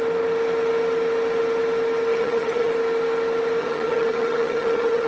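Metal lathe running with a steady whine, turning down a steel bar to take about 100 thousandths off its diameter.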